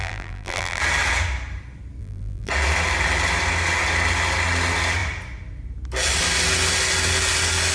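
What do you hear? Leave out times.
Compact electric chain hoist motor running in separate runs as buttons on its wireless remote are pressed.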